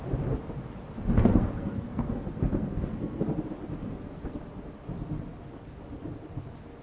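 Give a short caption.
Thunder over steady rain.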